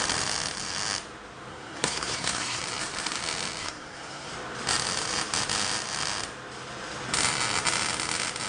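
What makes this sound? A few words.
welder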